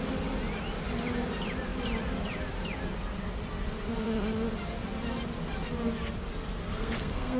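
A freshly captured honeybee swarm buzzing around an open hive box as its queen is let in: a steady hum of many bees whose pitch wavers.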